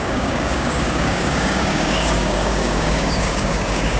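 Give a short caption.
Heavy diesel box trucks driving past on a road, engines running with tyre and road noise.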